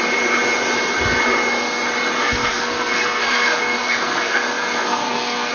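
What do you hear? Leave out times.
Handheld leaf blower running steadily, a rush of air with a constant whine, blasting dry leaves across a lawn.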